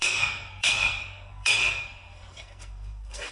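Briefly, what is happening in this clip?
Hammer striking the collar of an adjustable steel prop (Acrow prop), knocking it up tight under the wall.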